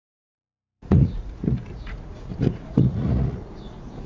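Silent for about the first second, then handling noise from a break-barrel air rifle being taken apart on a wooden table. The metal action and wooden stock knock several times against each other and the tabletop, the sharpest knock coming about a second in, followed by a short rub.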